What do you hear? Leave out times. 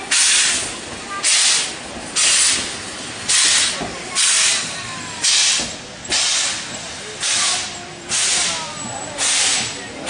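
Narrow-gauge steam locomotive working under steam.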